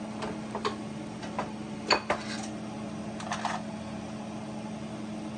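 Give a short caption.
A steady hum from a running appliance, with a few scattered clinks and knocks of kitchenware.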